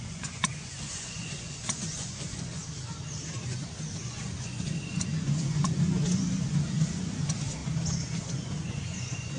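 Steady low rumble of a motor vehicle, louder about five and a half to six and a half seconds in, with a few sharp clicks and faint high chirps over it.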